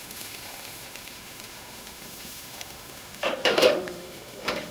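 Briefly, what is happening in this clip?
Burgers and chicken sizzling on a barbecue grill.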